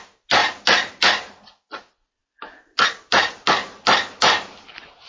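A hammer tapping a chisel-type scraper in quick regular strikes, about two or three a second, driving it under old glued felt on a clothes dryer's drum bulkhead. The strikes come in two runs with a short break and a couple of light taps between them.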